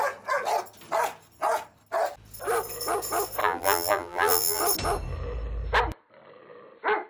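A dog barking in a quick run, two or three barks a second, for about five seconds. After that there are two spells of loud low rumble, and near the end a tone that falls in pitch.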